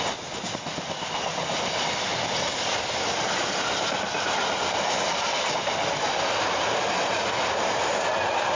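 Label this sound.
freight train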